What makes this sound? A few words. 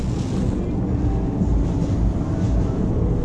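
microphone handling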